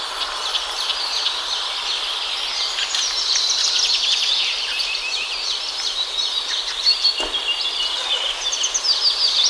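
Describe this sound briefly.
Dawn chorus: several songbirds singing at once, with overlapping fast trills and chirps that never stop. A faint steady hum of distant urban traffic runs underneath.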